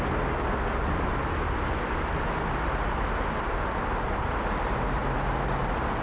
Zietenring, Wiesbaden, Deutschland - St. Elisabeth Kirche